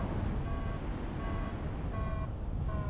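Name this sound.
variometer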